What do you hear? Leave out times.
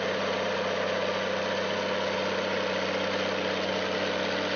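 Minneapolis-Moline G-1350 tractor engine idling at a steady speed.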